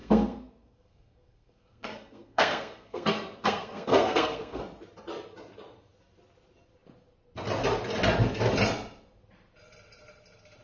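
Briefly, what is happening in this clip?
Kitchen clatter: pots, dishes and utensils being handled and set down, in three bouts of knocks and rattles.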